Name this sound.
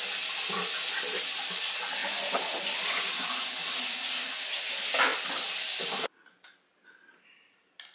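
faucet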